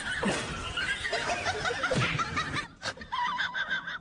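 People laughing in high, breathy giggles that stop about two and a half seconds in, followed by a brief steady tone near the end.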